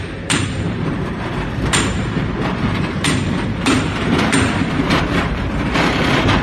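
Worktable of a vacuum membrane press rolling out along its rails: a steady rumble with sharp metal clunks at irregular intervals, swelling just before it stops near the end.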